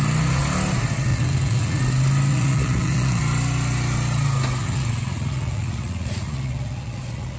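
Suzuki cruiser motorcycle engine running, with a short blip of throttle about half a second in, then pulling away and fading as the bike rides off.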